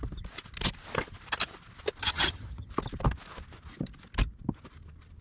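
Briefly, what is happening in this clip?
Hand and cordless tools working steel bolts on a snowcat's differential: short runs of a cordless ratchet, the clicking of a hand ratchet, and bolts and tools clinking and scraping on metal as the pinion nose-cone bolts are taken out. It comes as an uneven string of sharp clicks and clanks.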